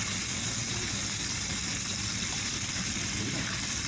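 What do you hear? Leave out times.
Japanese beef and vegetables sizzling steadily on a small metal grill pan over a tabletop burner, a constant frying hiss.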